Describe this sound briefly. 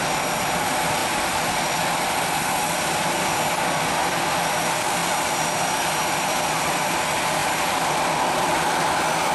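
Boeing 777 jet airliner's twin engines during landing and rollout: a steady, loud rush of jet noise.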